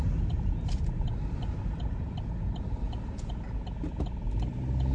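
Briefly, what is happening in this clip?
Car cabin road noise.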